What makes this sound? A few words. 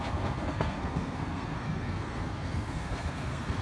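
streetcar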